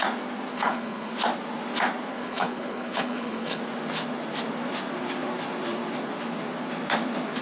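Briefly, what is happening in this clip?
Kitchen knife chopping ginger on a wooden cutting board as it is minced fine.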